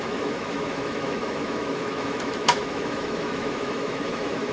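Steady background noise of bench test equipment running, with one sharp click a little under three seconds in: a button press switching the signal generator from a square wave to a sine wave.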